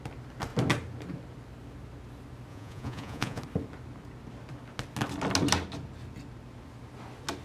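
A Persian kitten's claws catching and scrabbling on a window screen and curtain: four short bursts of clicking and rattling, the loudest about five and a half seconds in.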